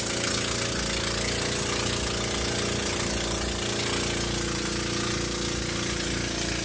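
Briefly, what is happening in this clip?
Motorized outrigger boat (bangka) engine running steadily while under way, a constant drone over a steady rush of water along the hull.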